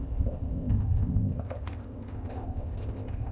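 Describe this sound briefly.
Komatsu 931.1 harvester's diesel engine and hydraulics heard from inside the cab.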